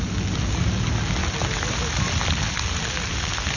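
Fountain water jets falling and spattering onto the wet stone of a splash pad: a steady patter of many drops, with children's voices in the background.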